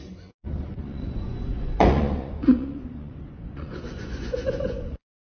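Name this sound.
impact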